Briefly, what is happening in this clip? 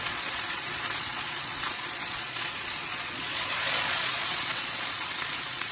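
Chicken breasts sizzling as they pan-fry in oil in a nonstick frying pan, with a steady hiss throughout. Now and then a utensil clacks against the pan as the pieces are turned.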